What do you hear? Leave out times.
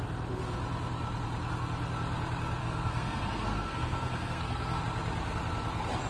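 Fire ladder truck backing up, its engine running under the repeating beep of its reversing alarm.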